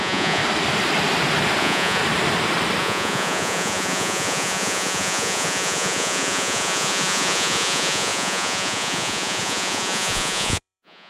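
Small waterfall pouring over rocks into a pool: a steady rush of falling water that cuts off suddenly near the end, leaving quieter forest ambience.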